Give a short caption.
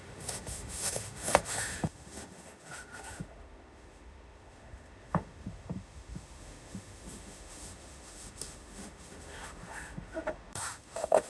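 Stainless chef's knife slicing fat off raw oxtail and cutting the tail into pieces on a wooden cutting board. Rasping, scraping cuts are broken by repeated sharp knocks as the blade strikes the board.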